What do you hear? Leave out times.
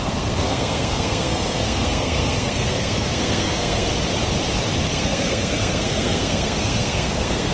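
Mountain stream water rushing, a steady unbroken rush.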